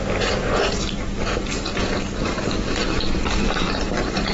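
Two people biting into and chewing McDonald's burgers, a Big Mac and a Big Tasty: chewing with many short, irregular mouth clicks and soft crunches.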